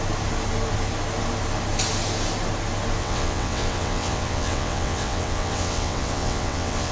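Steady low hum of the pot still's agitator motor running during preheating, with several short bursts of hiss from about one and a half seconds in.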